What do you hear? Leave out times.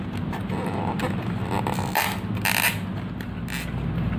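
3D house puzzle pieces being handled and pressed into slots in the base board: irregular scraping and rubbing with short sharp clicks, over a low steady hum.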